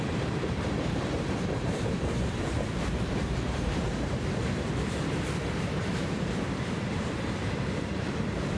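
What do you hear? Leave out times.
Freight train cars rolling steadily past: the continuous rumble of steel wheels running on the rails.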